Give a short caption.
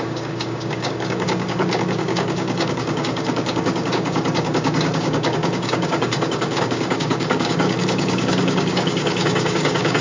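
Metal lathe taking a hand-fed interrupted cut: the cutting tool strikes the workpiece in a rapid, even clatter over the steady hum of the spindle.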